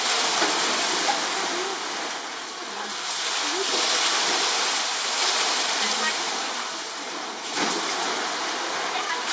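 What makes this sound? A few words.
running water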